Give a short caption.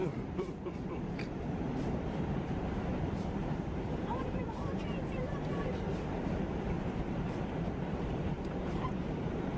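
New York City subway car running, a loud steady rumble and rattle heard from inside the car.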